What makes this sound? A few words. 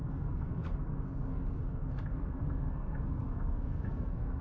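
car interior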